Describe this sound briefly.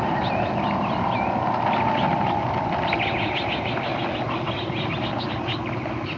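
Sound-art soundtrack of amplified natural sound.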